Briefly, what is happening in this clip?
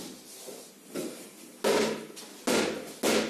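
A basketball being shot at a portable hoop, thudding off the backboard and rim and bouncing on a hard floor. The impacts come in runs of quick bounces that die away, again and again.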